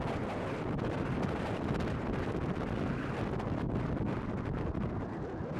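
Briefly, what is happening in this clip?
Steady, loud wind noise buffeting the microphone, with a few faint rising and falling tones under it.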